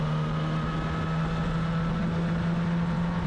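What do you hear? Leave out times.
Yamaha R6 inline-four sport bike engine running at a steady cruising pitch under way, with the revs rising briefly a few times, over a steady hiss of wind and road noise.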